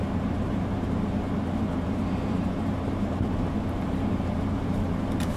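Steady low electrical hum of room tone, with no other sound standing out.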